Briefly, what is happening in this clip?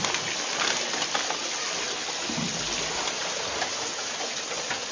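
Steady hiss of splashing or running water, with a few light knocks.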